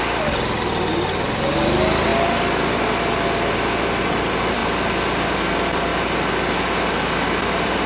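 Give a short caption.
Toro STX-38 stump grinder running at full throttle, its toothed cutting wheel spinning and grinding into a small tree stump.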